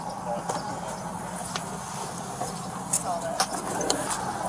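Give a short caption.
Steady low hum of a patrol car, with scattered light clicks and rustles of handling and faint voices in the background.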